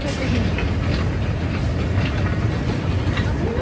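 An airport baggage carousel running: a steady low rumble with light clattering from the moving conveyor.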